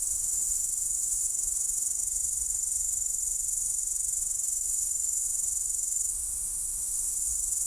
Bėdžiai, Lithuania, in the grass (lows appearing)
High grass in the forest...high sounds of insects...lows appear - lows are so human...